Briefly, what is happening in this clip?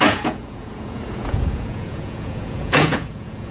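Newly replaced power door lock actuator in a 1980 C3 Corvette door clunking as the switch is worked lock and unlock. There are three sharp clunks.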